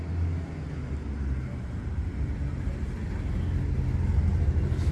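Dodge Viper GTS's V10 engine rumbling at low speed as the car rolls by, a deep, uneven burble that grows slightly louder toward the end.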